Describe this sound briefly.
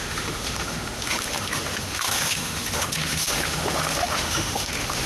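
Kayak paddle dipping and splashing in calm river water.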